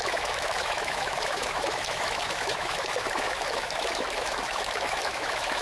Berlin Buch, Lietzengraben / Graben 25 Schönerlinde - ditch, water inflow
Ditch Graben 25 Schönerlinde inflow into Lietzengraben. The Lietzengraben is a partly artificial watercourse located on the north-eastern outskirts of Berlin. Its headwaters are in the Schönower Heide, west of the district of Schönow in the state of Brandenburg, which belongs to the town of Bernau bei Berlin. After about 10 kilometres, it flows into the Panke on the right between Berlin-Buch and Berlin-Karow. The 45.3-square-kilometre catchment area (14.8 km² on Berlin territory) includes the former sewage fields between Schönerlinde and Hobrechtsfelde, the Bucher Forst forest designated as a landscape conservation area with the Bogenseekette and Lietzengrabenniederung NSG formed from two sub-areas, and the Karower Teiche NSG. The Lietzengraben is particularly important for the preservation of the wetland biotopes in the nature conservation areas.